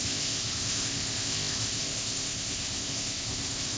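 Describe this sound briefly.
Pork pieces and chips frying in hot oil: a steady, even sizzling hiss over a low hum.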